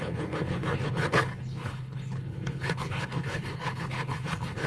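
Hacksaw blade sawing through a metal finger ring in quick, even back-and-forth strokes, easing off for a moment about one and a half seconds in before carrying on.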